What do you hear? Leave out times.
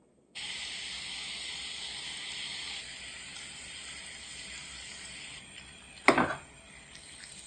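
Sugar-and-water syrup sizzling in an enamel saucepan over a gas flame as the caramel starts to cook.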